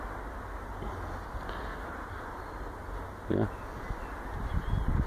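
Steady, even background hiss outdoors, with a short spoken "yeah" about three seconds in and low knocks from the phone being handled near the end.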